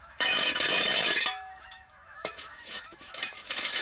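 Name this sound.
dirt pouring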